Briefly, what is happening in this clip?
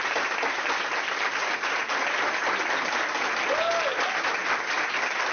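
An audience applauding loudly, with steady, dense clapping throughout.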